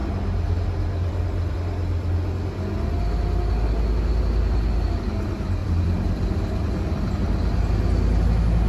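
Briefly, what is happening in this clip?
Onboard a Scania K320UB city bus, its rear-mounted engine and driveline running under way as heard from the passenger cabin: a deep, steady drone with a whine that rises and falls several times as the bus speeds up and eases off.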